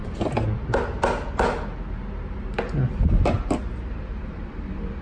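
Tempered glass screen protector for an iPhone XR being struck in a durability test: sharp knocks, three about a second in, then a quicker cluster of four or five a couple of seconds later. The glass holds up without cracking.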